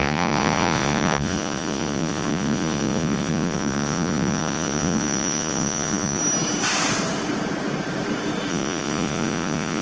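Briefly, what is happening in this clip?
Boeing 777-300ER's GE90 jet engines running as the airliner rolls out on a wet runway, a steady dense engine noise.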